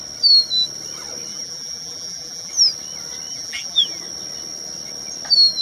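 Crested bunting calling: a short, high, falling two-note phrase, repeated about five seconds later, with a couple of single falling notes between. A steady high-pitched whine sits underneath.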